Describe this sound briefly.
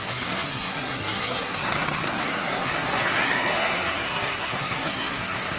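Diesel engines of a column of farm tractors running as they drive past one after another, with road and tyre noise.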